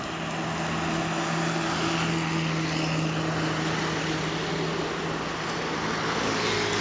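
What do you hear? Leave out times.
Intercity coaches and other road traffic passing.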